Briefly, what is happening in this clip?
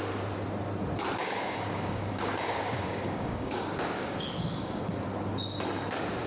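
Squash rally.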